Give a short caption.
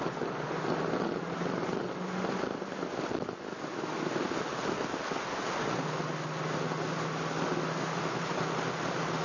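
Motorcycle riding fast along a road: heavy wind rush over the microphone covers the engine, whose steady cruising note comes and goes underneath.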